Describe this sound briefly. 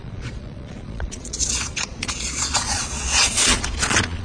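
Protective masking tape and plastic film being peeled off a new car's door jamb and sill: repeated short ripping and crinkling strokes in clusters.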